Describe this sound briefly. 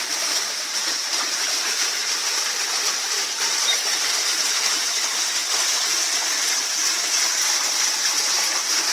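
Water from an artificial waterfall splashing into a pond.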